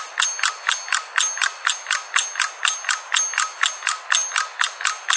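A ratcheting screwdriver clicking evenly, about four clicks a second, as a screw is backed out of a metal printer bracket.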